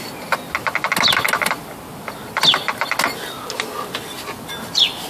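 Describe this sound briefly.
Irregular clicks and taps from accessory pulleys being handled and turned by hand with the serpentine belt off.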